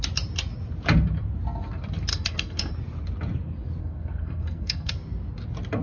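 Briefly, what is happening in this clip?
Click-type torque wrench ratcheting on an air bag bracket bolt through a socket and universal joint.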